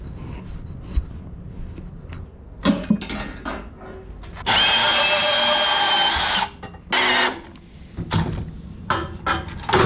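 Milwaukee FUEL cordless band saw cutting through old galvanized steel water pipe. It runs for about two seconds starting four and a half seconds in, gives a brief burst, then runs again near the end, with a steady whine over the cutting noise. Clanks of metal being handled come between the runs.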